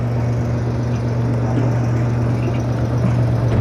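A steady low hum under open-air background noise.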